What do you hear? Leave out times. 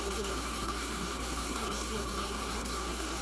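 Bench grinder running steadily with a constant hum, as a small steel lathe tool bit is held against its Harbor Freight Warrior grinding wheel to grind the bit's cutting angles.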